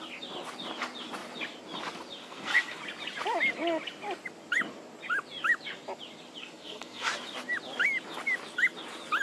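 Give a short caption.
A litter of young puppies whimpering and squealing in many short, high calls scattered throughout, over a steady low hum.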